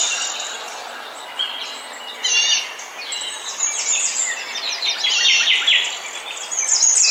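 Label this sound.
bird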